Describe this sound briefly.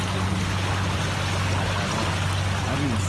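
Small waves lapping and washing gently up a sandy shore, rising and falling softly, over a steady low hum.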